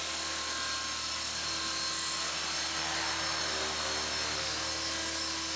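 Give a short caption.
Esky King electric radio-controlled model helicopter.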